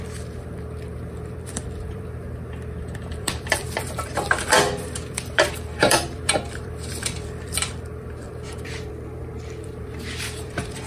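Electric-bike wiring connectors being plugged into a controller by gloved hands: plastic plugs clicking and knocking together and cables rubbing. The clicks are scattered, the loudest about four to six seconds in, over a steady faint hum.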